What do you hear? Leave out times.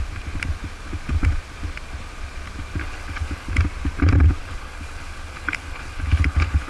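Wind buffeting the microphone of a bicycle-mounted action camera as the bike rides over rough, cracked asphalt, making a continuous low rumble. A few sharp knocks come as the bike jolts over bumps.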